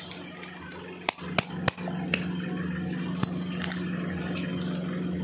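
A few sharp metallic clicks and knocks as a padlock and its keys are handled and set down on a hard surface, about one to three seconds in. A steady low hum runs underneath and gets louder partway through.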